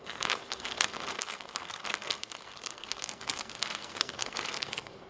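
Thin plastic bag crinkling irregularly as hands unwrap a new diesel injector from it; the crinkling stops near the end.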